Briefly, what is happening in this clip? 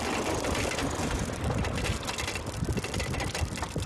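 Bicycle rolling over asphalt and paving stones, its frame and handlebar rattling and clicking over the bumps against a steady rush of road noise.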